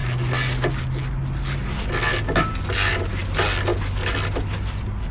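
Ratchet wrench cranking a scissor jack's screw, its pawl clicking with light metal clatter and scraping about twice a second, over a steady low hum; the jack is being wound the other way to lower the van.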